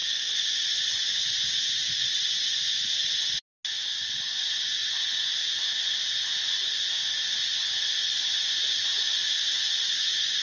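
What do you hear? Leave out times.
Steady insect chorus, a constant high-pitched buzzing drone.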